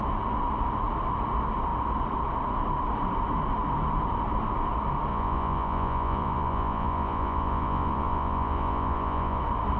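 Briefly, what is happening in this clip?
Steady riding noise from a motorcycle under way: wind rushing over the microphone over a low engine and road drone, holding even throughout with no revving or change of speed.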